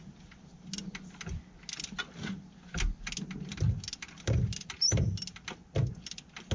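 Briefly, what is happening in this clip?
Hands and metal hand tools working among the spark plug wires in a Ford 4.6 V8 engine bay.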